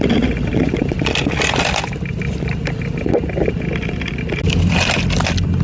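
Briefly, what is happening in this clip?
Rustling, scraping and clicking of a wire-and-bamboo frog trap and grass being handled in mud.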